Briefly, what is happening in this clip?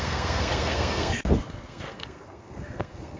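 Wind rushing over the microphone and tyre and road noise from a bicycle riding along.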